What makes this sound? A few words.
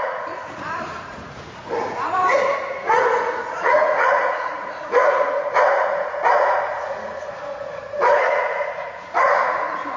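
dog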